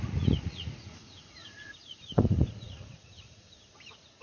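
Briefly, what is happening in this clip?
Young Polish, Silkie and Cochin chicks peeping.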